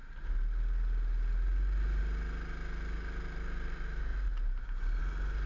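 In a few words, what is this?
kart engine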